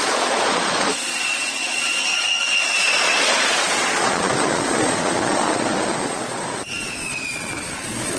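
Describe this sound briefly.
Jet engines of F-35 fighters on approach to a carrier deck: a loud roar with a high whine that rises and falls several times as jets come in and pass.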